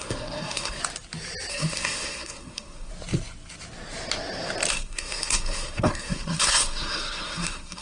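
Trading card packs being handled and opened with gloved hands: scattered small clicks and crinkles of the foil pack wrappers and cards, with a short tearing rasp a little before the end.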